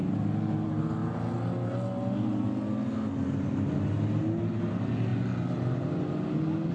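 Several Lightning Rods saloon race cars' engines revving hard on a short oval, their pitches overlapping and rising and falling as the cars pass.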